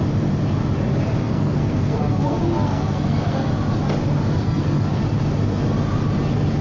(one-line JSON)
{"title": "berlin, hermannplatz: warenhaus, tiefkühlabteilung - the city, the country & me: frozen-food department at karstadt department store", "date": "2008-06-15 00:08:00", "description": "the city, the country & me: june 2, 2008", "latitude": "52.49", "longitude": "13.42", "altitude": "43", "timezone": "Europe/Berlin"}